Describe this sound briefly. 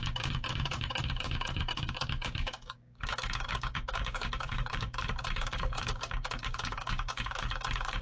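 Redragon Yama K550 full-size mechanical keyboard with Redragon Purple tactile switches, an aluminum plate and ABS OEM keycaps, typed on. A few separate heavy keystrokes come first.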